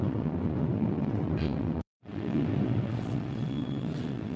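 Steady low rumble of a long metro escalator's machinery during the ride up. A short gap of silence about two seconds in, after which a similar rumble continues.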